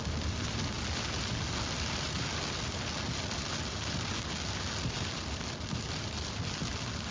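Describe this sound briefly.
Heavy rain on a moving car, a steady hiss over the low rumble of tyres on the wet road.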